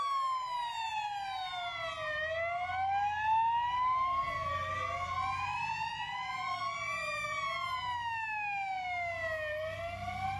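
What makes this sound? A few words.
fire engine siren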